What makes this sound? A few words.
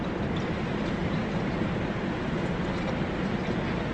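running water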